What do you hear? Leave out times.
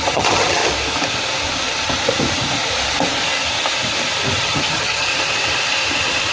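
Redmond glass electric kettle heating water, a steady hiss as it works toward the boil, with a few light clicks.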